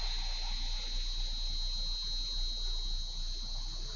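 Park Industries Voyager XP CNC bridge saw cutting a stone remnant wet with its 18-inch diamond blade: a steady high whine over a loud hiss, starting suddenly as the blade bites into the stone.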